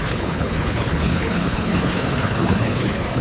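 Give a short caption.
Steady city traffic noise: vehicle engines humming low on the road beside the walkway.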